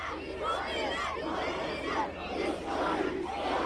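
A large crowd shouting together, many voices overlapping at a fairly even level.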